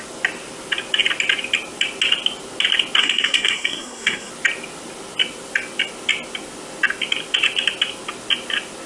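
Computer keyboard typing heard over a phone on speaker: quick, irregular runs of key clicks with short pauses, thickest in the middle.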